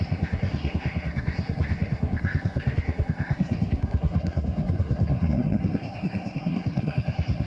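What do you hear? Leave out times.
Small wooden canal boat's engine running steadily under way, with a fast, even putter.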